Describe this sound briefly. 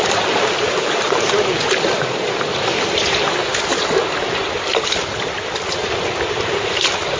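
Sea water sloshing and lapping around a paddled sea kayak, with waves washing on rocks.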